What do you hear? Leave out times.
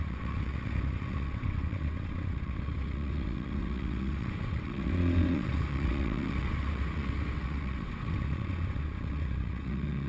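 Pit bike's small single-cylinder engine running while being ridden, the revs rising and falling several times as the throttle is opened and closed.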